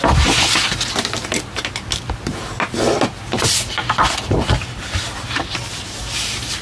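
Sheets of white cardstock being handled and moved about on a table: scattered light taps and paper rustles.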